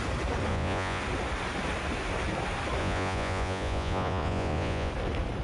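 Wind buffeting the microphone over the steady rush of open sea and a ship's churning wake.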